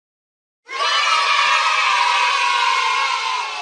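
A group of children cheering together. It starts abruptly about a second in, holds for about three seconds, then tails off.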